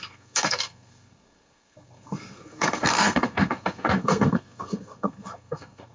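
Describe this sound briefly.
Paper tissue rustling and crumpling in the hands while excess superglue is wiped off a cork float, in irregular bursts with a few light clicks and knocks.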